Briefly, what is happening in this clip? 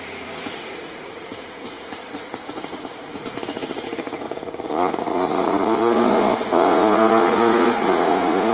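Suzuki LT500R Quadzilla's 500cc single-cylinder two-stroke engine with an FMF Fatty pipe, revving up and falling back again and again as the quad is ridden hard.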